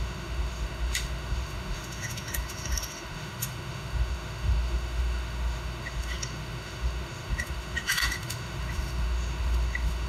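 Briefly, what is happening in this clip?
Scattered small metallic clicks and clinks of a screwdriver working the terminal screws of a plastic generator-cord plug, with now and then a sharper click, over a steady low hum.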